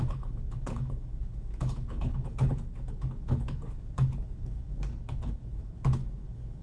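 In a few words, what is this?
computer keyboard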